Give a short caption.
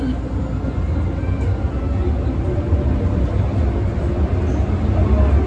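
MTR M-train running, a steady low rumble with a faint whine that grows gradually louder.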